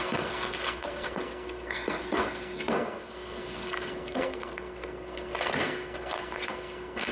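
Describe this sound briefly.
School supplies handled on a classroom desk: scattered sharp knocks, clicks and rustling.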